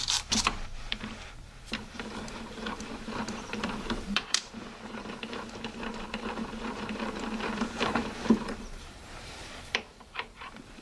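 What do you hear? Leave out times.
Myford ML7 lathe turning an aluminium pulley, with a steady loud hiss from the tool cutting the metal.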